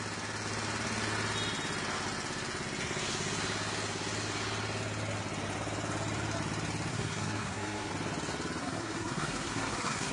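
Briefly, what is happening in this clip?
Small engine-driven water pump on a bowser skid, running steadily under load while it feeds a fire-fighting hose and nozzle.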